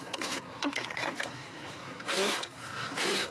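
Dry nest grass and seeds rustling and clicking as they are picked out of the fins of a lawnmower engine's flywheel fan. From about two seconds in come three loud, short rushing bursts, about a second apart.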